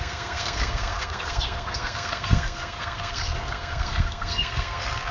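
A large flock of blackbird-type birds at backyard feeders calling, with many short scattered chirps and whistles, over a low rumble, a thump about two seconds in, and a faint steady hum.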